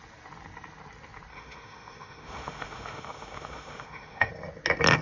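Spicy stew bubbling at a boil in a black earthenware pot on a gas burner, getting busier about halfway through. Near the end there are a couple of sharp clinks and clatters of a utensil or pot.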